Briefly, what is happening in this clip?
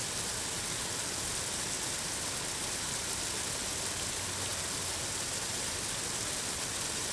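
Steady rushing of flowing water, an even hiss with no breaks or changes.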